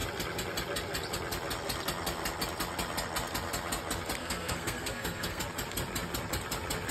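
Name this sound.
noodle machine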